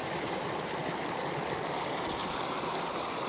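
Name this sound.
stream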